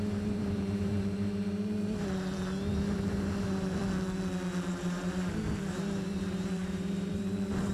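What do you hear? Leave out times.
The four brushless motors and propellers of a DJI F450 quadcopter give a loud, steady drone, heard through a camera mounted on the frame.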